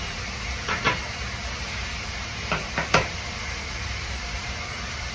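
Steady hiss with a few light knocks, two about half a second in and three more about two and a half seconds in.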